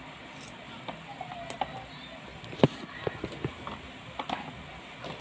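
Scattered small clicks and taps from hands working at a cardboard-and-plastic doll box, with one sharp click about two and a half seconds in.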